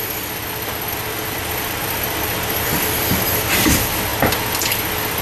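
Homemade coil-and-magnet DC motor, an enamelled copper wire coil spinning fast on its axle in bent-wire supports at about one and a half volts, as a steady noise that grows slightly louder. Two sharp clicks come a little after three and a half seconds in, about half a second apart.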